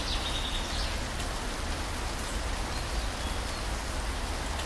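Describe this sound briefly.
Steady rain falling and pattering on surfaces.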